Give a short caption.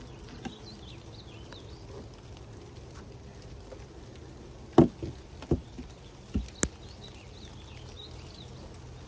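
Light rain pattering steadily.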